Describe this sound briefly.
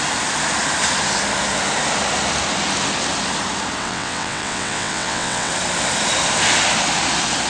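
A slow, continuous procession of police cars passing close by: engines running and tyres hissing on wet pavement.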